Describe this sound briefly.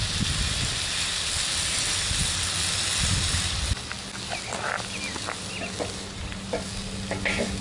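Steak sizzling in a hot cast-iron skillet over a wood fire.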